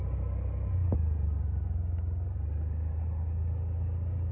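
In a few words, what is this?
vehicle engine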